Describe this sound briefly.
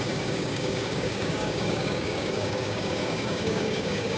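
Motor-driven cast-iron ice-shaving machine running steadily, its flywheel spinning as the blade shaves a block of ice, with a steady engine-like hum throughout.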